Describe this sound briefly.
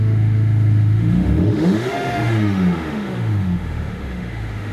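BMW E46 car engine idling steadily just after being started.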